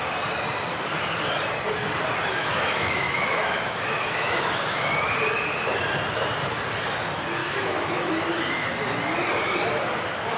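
Several electric 1:10 off-road RC cars with modified-class motors racing at once: their high-pitched motor whines rise and fall over each other as they accelerate and brake, over a steady hiss of tyres on the track.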